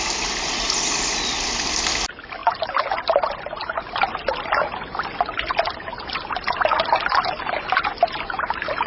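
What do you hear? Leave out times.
A series of about ten sharp, downward-sweeping bird calls over a steady hiss.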